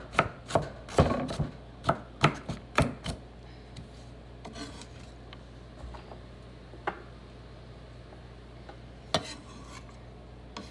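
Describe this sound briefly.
Knife chopping carrots on a wooden cutting board.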